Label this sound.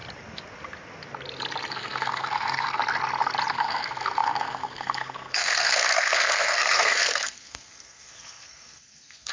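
water splashing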